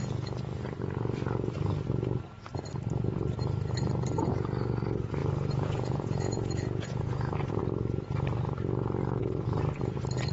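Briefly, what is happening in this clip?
Domestic cat purring steadily while it eats dry kibble from a bowl, the purr swelling and ebbing with brief pauses, over small crunches and clicks of the kibble.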